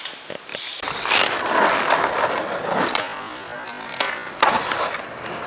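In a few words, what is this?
bike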